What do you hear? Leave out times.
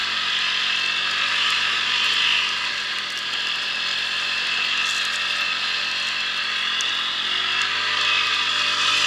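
ATV engine.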